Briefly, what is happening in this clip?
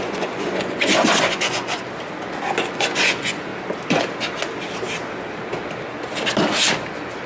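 Kittens' paws and claws scrabbling and knocking on a cardboard box and the crate floor: irregular scratches and light thumps, with a few louder knocks.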